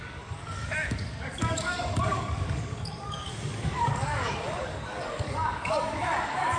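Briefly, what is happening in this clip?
Indoor basketball game on a hardwood court: a ball being dribbled, sneakers squeaking on the floor, and players and spectators calling out.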